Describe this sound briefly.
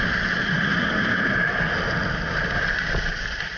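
Skis scraping and hissing over groomed snow on a downhill run, swelling and easing with each turn, with wind rushing over the microphone.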